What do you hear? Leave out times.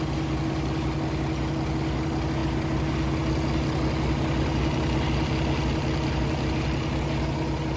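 2017 Peterbilt 567 tractor's engine idling steadily, heard up close with the hood open.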